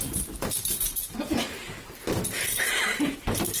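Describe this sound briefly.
A small dog playing with rubber party balloons on carpet: irregular bumps and rubs as it noses them about, with its collar tags jingling.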